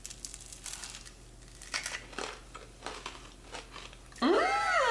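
Macaron shells crunching in faint, scattered crisp clicks as two people bite into and chew them, the sound of a crunchy outer shell. About four seconds in, a loud, drawn-out vocal exclamation rises and then falls in pitch.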